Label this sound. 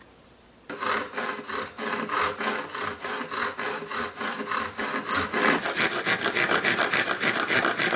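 hand saw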